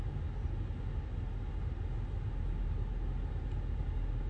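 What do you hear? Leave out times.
Steady low rumble with a faint hiss above it, unchanging throughout.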